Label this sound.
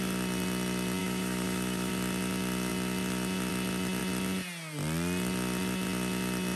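brush cutter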